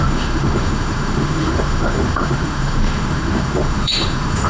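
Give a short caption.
Mostly quiet.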